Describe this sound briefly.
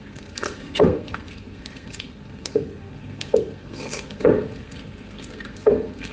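Butter being kneaded and squeezed by hand in water in a glazed clay dish: a series of irregular wet squelches and slaps, about five of them louder than the rest. This is the washing stage of making smen, rinsing the last of the buttermilk out of the butter.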